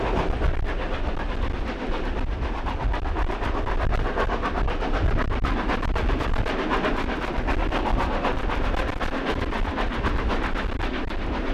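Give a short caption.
Steam locomotives NSW 30 class 3016 and 36 class 3642 hauling a train, heard from a carriage behind them. Rapid exhaust beats run over the steady rumble and clatter of wheels and carriages.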